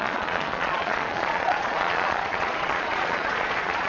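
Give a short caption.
Live audience applauding steadily, a dense clatter of many hands clapping.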